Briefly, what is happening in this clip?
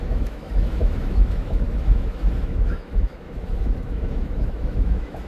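Steady low rumble of a vehicle driving on a concrete highway, heard from inside the cab: road and wind noise, with a couple of sharper knocks over bumps or slab joints.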